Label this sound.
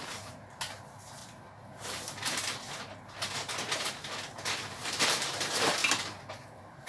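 ladle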